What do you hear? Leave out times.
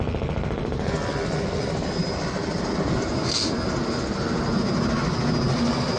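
Helicopter rotor and engine running as it flies in and hovers low, a steady thrum that slowly grows louder.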